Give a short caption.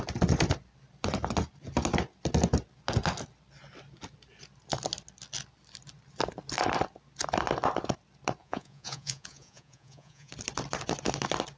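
Foil wrapper of a Kinder chocolate egg being crinkled and peeled open by hand, in short crackling and tearing bursts with silent gaps between them.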